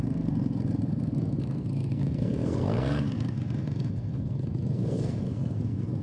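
Grass kart's Lifan engine running at low revs on a kart rattling over grass, revved up and back down once about two and a half seconds in and more gently once more past the middle.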